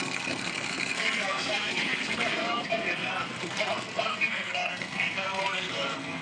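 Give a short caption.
Monster truck engine running as the truck drives across the grass arena.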